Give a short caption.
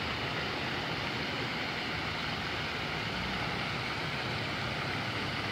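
Steady hiss of splashing water from fountains spraying up out of a river, with a low rumble underneath.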